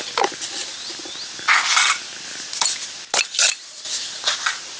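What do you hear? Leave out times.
Hand-cranked coffee grinder crushing beans.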